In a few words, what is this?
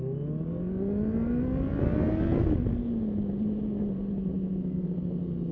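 motorcycle engine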